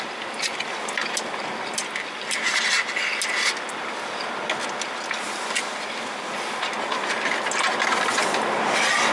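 Forks clicking and scraping against takeout food containers, with chewing, as two people eat; scattered sharp clicks, the loudest about a second in.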